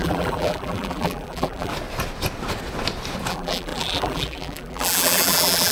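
Irregular rubbing and scraping with small clicks. About five seconds in, an aerosol spray can starts hissing loudly and steadily.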